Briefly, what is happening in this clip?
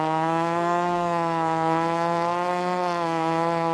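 Ported Joncutter 5800 chainsaw, a 58cc two-stroke, running at full throttle under load as it crosscuts a log.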